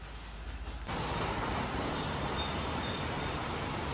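City street traffic noise, a steady wash of passing vehicles, which jumps suddenly louder about a second in.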